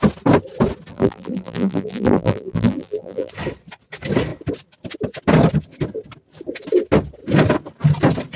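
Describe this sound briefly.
Domestic pigeons cooing, with frequent irregular knocks and rustles of cardboard boxes and boards being moved and set in place.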